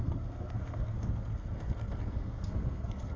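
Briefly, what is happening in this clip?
Honda X-ADV scooter's engine running steadily on the move, with rumble and crackle from the tyres on a gravel track and wind on the microphone.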